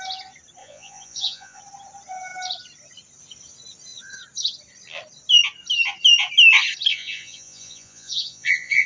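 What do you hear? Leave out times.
Baby birds cheeping.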